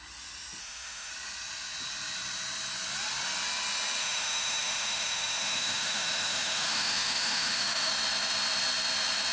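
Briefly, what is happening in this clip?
DeWalt cordless right-angle drill running continuously as it bores a pilot hole through a car's sheet-metal trunk lid.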